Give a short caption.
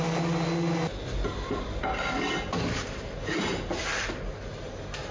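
Sanding a wooden tool handle.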